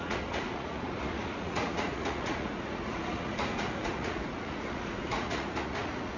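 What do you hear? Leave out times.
New York City subway train of R160-type cars pulling out of an underground station, with a steady rumble and repeated sharp wheel clicks over the rail joints.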